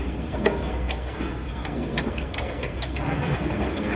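About a dozen light, irregular metallic clicks and taps as a small steel pinion gear is worked by hand onto its shaft and meshed against a larger spur gear on a straw chopper's drive.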